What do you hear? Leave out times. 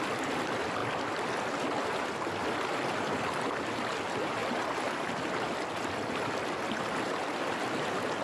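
Stream water flowing steadily, an even rushing with no change in level.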